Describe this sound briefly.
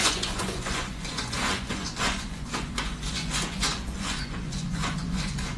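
Close crunching and chewing of soft, powdery ice in the mouth: a fast, irregular run of crisp crunches. A steady low hum runs underneath.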